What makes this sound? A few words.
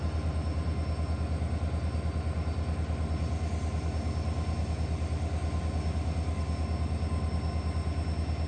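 locomotive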